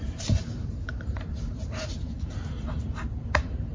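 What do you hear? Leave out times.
A metal pick and gloved fingers working on a plastic oil filter canister cap: scattered small clicks, scrapes and rubs as the old O-rings are picked off its stem, over a steady low hum.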